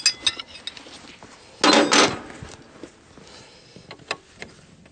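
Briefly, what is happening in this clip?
Metal clinks and clatter of a wrench on the fuel injector line fittings of a diesel injection pump as the lines are loosened.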